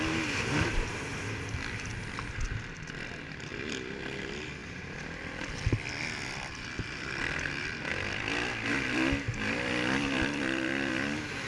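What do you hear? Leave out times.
Motocross bike's engine, heard from on board, revving hard and easing off over and over through shifts and corners as it races around the track. Rushing air runs underneath, with scattered sharp knocks.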